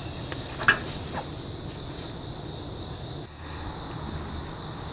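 Steady high trilling of crickets, with a couple of faint clicks from wiring being handled about half a second in.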